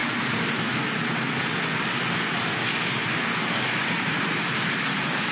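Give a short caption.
Electric children's train ride running around its circular rail track: a steady, unbroken running noise of the cars' motors and wheels on the rails.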